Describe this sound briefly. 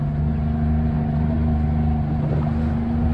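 Boat engine running steadily at an even pitch, with a few sharp clicks and knocks on top.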